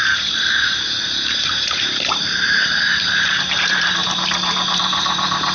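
Frogs calling at night in a pond: short calls repeated about twice a second over a steady high-pitched chorus. From a little past halfway, a fast rattling trill joins in.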